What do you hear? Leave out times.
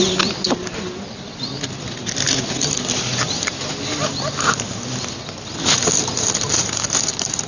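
A grey francolin dust-bathing in loose dry soil.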